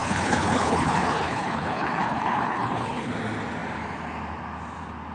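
A pickup truck and a car passing by on the road: tyre and engine noise swells to its loudest about half a second in, then slowly fades away.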